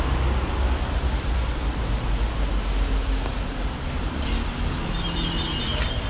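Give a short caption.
Traffic on a rain-wet street.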